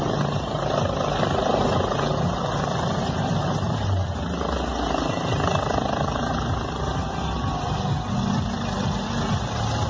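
Helicopter landing on grass: steady rotor and turbine noise with a low pulsing beat from the blades as it settles onto its skids, the rotors still turning after touchdown.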